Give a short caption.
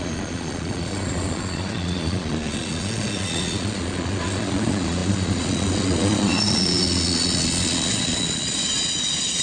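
Freight train tank cars rolling past on a curve, their steel wheels squealing on the rails in long high-pitched stretches over a low rumble of the cars.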